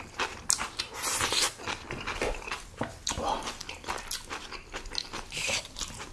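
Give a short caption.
Whole napa cabbage kimchi being torn apart into long strips by gloved hands, heard close as a dense run of short wet, crisp crackles and rips. The kimchi is fresh and very crunchy.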